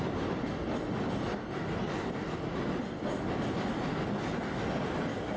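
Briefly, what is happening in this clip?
New York City Subway train running past along the platform.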